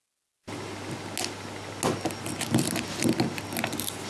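Lock pick and tension wrench working the pin tumblers of an aluminium ABUS Titalium padlock: a sharp metallic click about one and a half seconds in, another at two seconds, then a run of small faint clicks as pins set and the plug turns into a deep false set.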